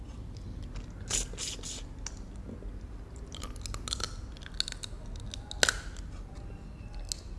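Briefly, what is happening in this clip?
Cooked crab being pulled apart and eaten, heard as crab shell cracking and crunching along with wet chewing of the meat, in scattered clicks and crackles.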